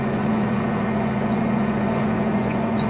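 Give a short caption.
Tractor engine running steadily under load while pulling a PTO-driven four-rotor rotary hay rake (Kuhn GA 13131) across the field.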